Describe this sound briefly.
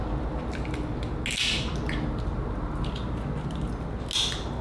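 Cooked Dungeness crab shell being cracked and snapped apart by hand close to the microphone.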